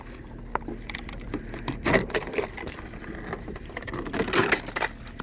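Snow crunching and rustling as someone walks through it and handles it: irregular crunches, louder about two seconds in and again around four and a half seconds. A faint steady low hum runs underneath.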